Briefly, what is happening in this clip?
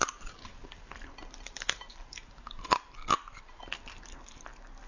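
Close-up eating of soy-marinated crab: shell and legs cracking and crunching as they are broken and bitten, with chewing in between. Many sharp, irregular cracks and clicks, some in quick runs.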